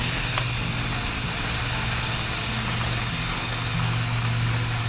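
Aerosol chain lube spraying onto a motorcycle's drive chain in one long, steady hiss.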